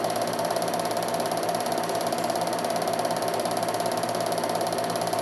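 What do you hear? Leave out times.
Home-movie film projector running: a steady mechanical whir and clatter with a constant hum that never changes.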